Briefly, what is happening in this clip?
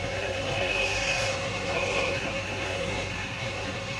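The mechanical bell of an AŽD 71 level-crossing warning system ringing steadily with the barriers down and the red lights flashing, warning of an approaching train. Under it there is a low steady rumble.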